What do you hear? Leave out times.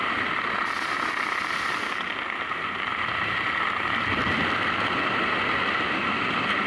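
Steady wind rushing over the camera's microphone during a descent under an open parachute canopy, swelling and easing slightly.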